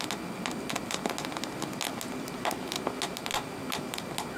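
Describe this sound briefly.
Wood crackling and popping as it burns in a stainless-steel Signstek secondary-combustion camp stove.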